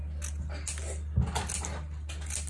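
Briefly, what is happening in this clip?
Scissors snipping a strip of brown card into small squares, a sharp click with each cut, repeated many times over a steady low hum.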